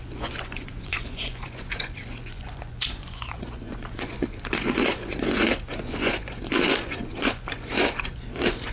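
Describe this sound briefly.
Close-miked chewing of a club sub sandwich and crunchy chips.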